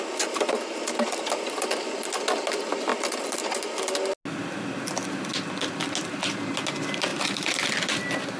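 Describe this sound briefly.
Brittle old floor covering cracking and snapping as it is pried up and peeled back by gloved hands, with small pieces clattering down. It is a fast, irregular run of sharp cracks and clicks.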